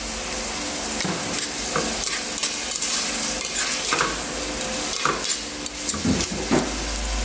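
Chicken pieces sizzling as they fry in butter in a stainless steel pan, with a utensil scraping and stirring them against the pan several times. The sound cuts out for an instant near the end.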